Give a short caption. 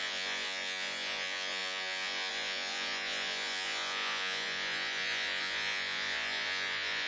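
Band sawmill running and its blade sawing through a teak beam: a steady, even hiss over the machine's drone.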